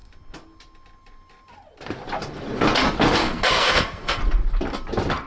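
A heavy wooden shipping crate scraping and grinding as it is slid and tipped off a truck bed onto the metal liftgate, with knocks of wood against metal. A steady high hum before it drops away about two seconds in.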